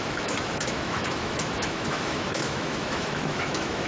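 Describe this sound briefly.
Irregular light clicks and rustling as a hand rubs and scratches a small fluffy dog lying on its back on a bedspread.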